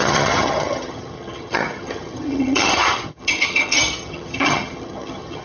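Craftex 18x47 wood lathe's motor and spindle running down after being switched off, the steady whir fading out over about a second and a half. Then a handful of short metallic clicks and clinks as the headstock is handled.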